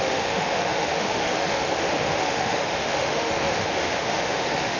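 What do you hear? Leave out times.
Steady rushing air noise in a paint spray booth while a compressed-air spray gun sprays chrome coating, with a faint steady hum running under the hiss.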